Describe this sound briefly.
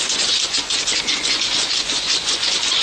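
Two guinea pigs chewing lettuce.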